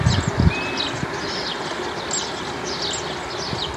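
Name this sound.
birds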